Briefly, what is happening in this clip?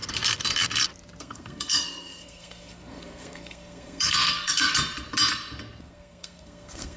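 Ratchet wrench clicking in fast runs of strokes, tightening nylock nuts on the bolts that hold a wave brake rotor to its carrier hat.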